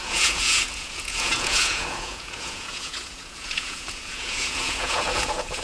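Rustling and scuffing as someone clambers over large rounded boulders: jacket swishing in short irregular bursts, with gloves and boots scraping and knocking on the rock, a few small clicks near the end.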